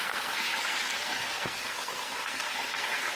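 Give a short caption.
Hot oil in a large cast-iron Dutch oven bubbling hard around freshly dropped raw turkey pieces as their moisture boils out. It makes a steady crackling sizzle with a few small pops.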